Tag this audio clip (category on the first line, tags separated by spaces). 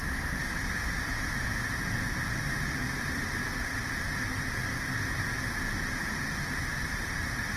Soundscapes > Nature
data-to-sound phenological-recording raspberry-pi alice-holt-forest Dendrophone modified-soundscape weather-data soundscape nature sound-installation field-recording